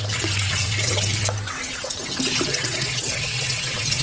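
Kitchen tap running into a sink while hands rub and rinse short mackerel under the stream, washing off tapioca starch. A low steady hum underneath drops out about one and a half seconds in and comes back near the end.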